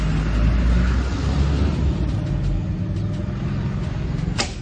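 Steady low rumble, then about four and a half seconds in a single sharp snap: the bowstring of a 40 lb Okcubaba laminated Turkish bow loosing an arrow.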